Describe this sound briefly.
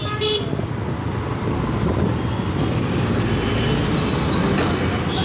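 Busy street traffic heard from a moving scooter: a steady rumble of engines and road, with several vehicle horns honking.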